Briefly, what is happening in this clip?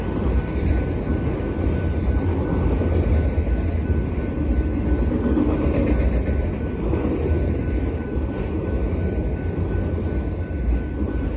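Freight train of enclosed autorack cars rolling past, a continuous loud rumble of steel wheels on the rails that swells and eases as each car goes by.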